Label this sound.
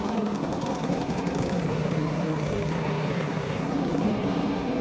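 pressure washer engine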